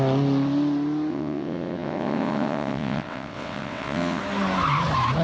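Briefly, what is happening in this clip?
Rally cars passing one after another through a bend, engines revving hard, their pitch climbing and dropping with each gear change and lift-off.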